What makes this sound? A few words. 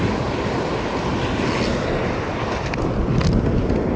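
ocean surf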